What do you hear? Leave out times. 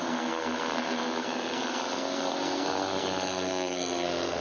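Four speedway motorcycles' 500 cc single-cylinder methanol engines racing together, a layered engine note.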